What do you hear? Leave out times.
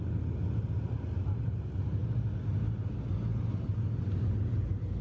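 Car engines and exhausts giving a low, steady rumble as muscle cars pull out of the lot.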